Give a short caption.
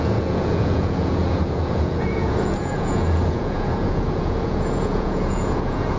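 Cabin noise aboard a 2004 Gillig Low Floor 30-foot transit bus at road speed: a steady engine drone and road rumble with a steady whine over it.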